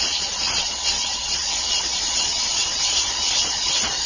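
Bench grinder's abrasive wheel grinding the steel of a sawmill bandsaw blade, a steady, high, hissing grind over the faint hum of the spinning wheel. This is the blade being ground as part of preparing it for joining.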